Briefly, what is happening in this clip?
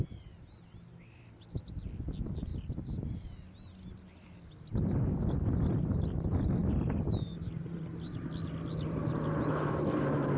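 Peugeot 106 XSi engine running at high revs.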